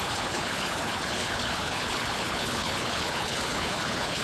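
Heavy tropical-storm rain pouring steadily.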